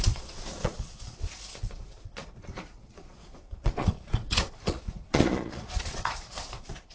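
A shrink-wrapped cardboard trading-card box being cut open and unpacked: scattered short clicks and knocks of the cardboard box and lid, with crinkling rustles of plastic wrap and foil packs being handled.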